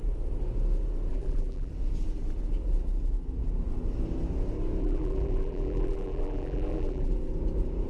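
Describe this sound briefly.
Engine of a 2015 Infiniti QX80, its 5.6-litre VK56VD V8 heard from inside the cabin, pulling hard.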